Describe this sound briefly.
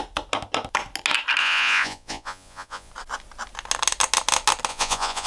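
Drawing tools scratching on sketchbook paper in quick, dense strokes: a dip-pen nib inking lines and pencil hatching and shading.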